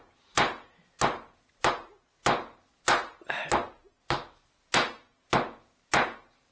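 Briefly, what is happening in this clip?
Wooden rolling pin beating a slab of tourtière landaise dough on a table.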